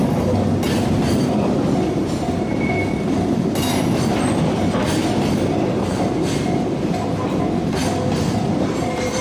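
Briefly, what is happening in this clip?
Freight train of container flatcars rolling steadily past: a continuous wheel rumble with irregular clicks as the wheels cross the rail joints. Over it the level crossing's warning bell rings on and on in an even repeating ding.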